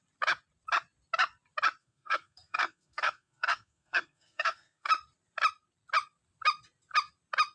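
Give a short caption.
Green junglefowl calling.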